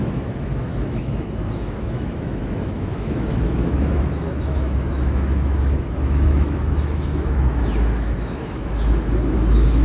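Outdoor ambience: a low rumble that grows stronger in the second half and cuts off just before the end, with faint bird chirps over it.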